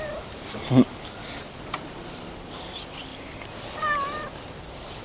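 A pet cat meowing: a short wavering call at the start and another about three and a half seconds in.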